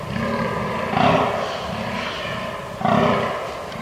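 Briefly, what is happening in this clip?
Fallow deer buck groaning during the rut.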